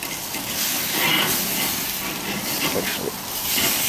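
T-bone steak sizzling over hot charcoal on a kettle grill: a steady hiss with a few faint ticks.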